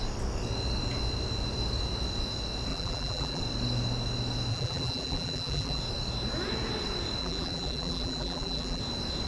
Soundscapes > Nature
Loud cricket and motorcycle
Recording crickets in backyard of my house in Columbus Ohio and motorcycle revs in background. Recorded by me zoom h1 essential
Motorcycle, revving